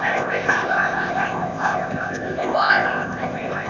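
Spectator crowd shouting and chattering, many voices overlapping, with a louder shout about three seconds in.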